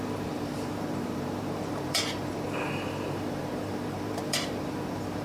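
Three light clinks of a metal ladle-spoon against a stainless steel jug and metal dish as fish stock is spooned out, one at the start, one about halfway and one near the end, over a faint steady hum.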